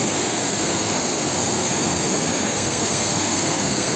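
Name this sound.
waterfall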